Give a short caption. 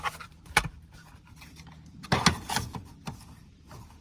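Hard plastic dash trim pieces and an air vent being handled and pressed into place in a pickup's cab.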